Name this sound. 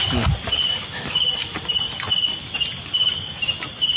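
cricket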